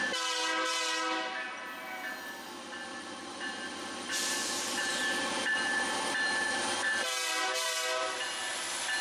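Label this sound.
train horn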